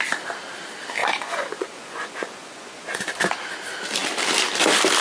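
Packaging being handled: a few scattered clicks and taps, then louder crinkling near the end with one sharp snap.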